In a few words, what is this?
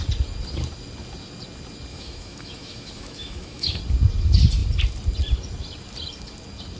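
sparrow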